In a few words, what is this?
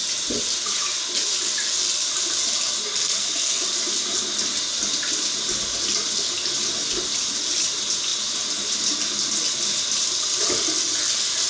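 water tap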